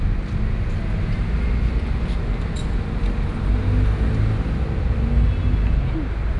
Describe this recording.
Sitting in the park, In children's play area, Environmental sounds, Motorcycle sound, Traffic Sound, Binaural recordings, Zoom H4n+ Soundman OKM II